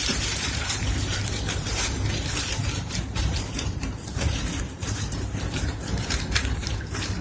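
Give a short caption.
Paper bedding rustling and crinkling under puppies' paws as they scramble about, with light scrabbling footfalls in irregular spurts.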